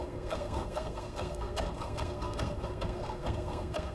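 Chef's knife chopping green onions on a wooden cutting board: an even run of knocks, about two or three chops a second. A steady low hum runs underneath.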